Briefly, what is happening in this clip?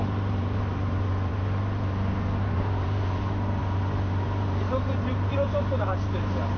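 Motorboat engine running steadily under way, a constant deep drone with wind and water rush over the open deck.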